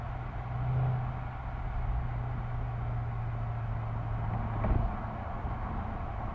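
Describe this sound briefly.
Exhaust of a 2006 Mercedes-Benz CLS55 AMG's supercharged 5.4-litre V8, heard from between the rear tailpipes, droning steadily at highway speed over road and wind noise.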